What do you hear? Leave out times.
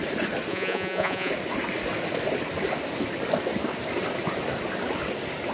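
Shallow mountain stream running over stones: a steady babble of rippling water.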